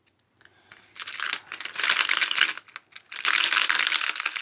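Hard plastic lures and treble hooks clattering and rattling against a clear plastic tackle box as a hand rummages through it, in two spells of rapid clicking.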